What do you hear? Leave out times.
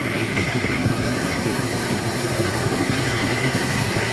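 Engine of a trailer-mounted asphalt drum mixer running steadily.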